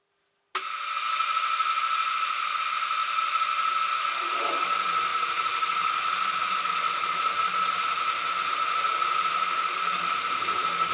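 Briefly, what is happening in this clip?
Deckel FP1 milling machine in horizontal mode cutting with a gear cutter at a 2 mm depth of cut: a loud, steady cutting noise with a steady high whine.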